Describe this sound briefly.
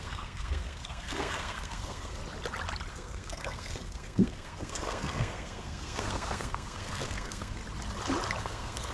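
Shallow seawater lapping and trickling at the shoreline.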